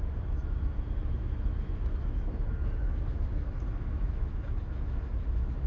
Puerto, Valparaíso, Chile - harbour ambience
It's difficult to access the sea in Valparaiso, because of the harbour and military araeas. harbour ambience
(Sony PCM D50, DPA4060)